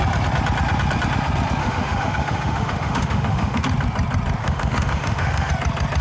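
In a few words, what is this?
walking tractor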